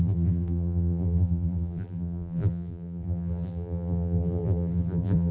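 Steady low rumble of a car's engine and tyres heard from inside the moving car, with a few light clicks over it.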